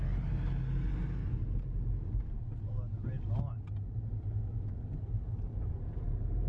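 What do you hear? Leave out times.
Car engine and tyre noise heard from inside the cabin while driving: a steady low rumble.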